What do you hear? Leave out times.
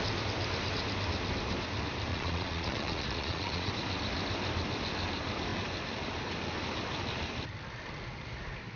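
Steady rush of wind noise on a camera moving at cycling speed with a track bike.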